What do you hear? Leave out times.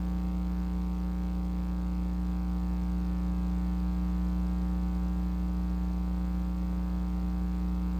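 Steady electrical mains hum with a buzz, holding one low pitch at an even level.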